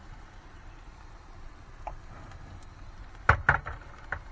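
Steady hiss of a single-burner camping stove heating a frying pan. About three and a half seconds in, a utensil clatters twice against the pan, with a fainter knock just after four seconds.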